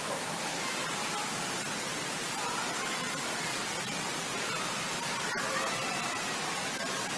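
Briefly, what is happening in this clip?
Steady rushing hiss of water from the pool's fountains and sprays, with faint voices at a few moments.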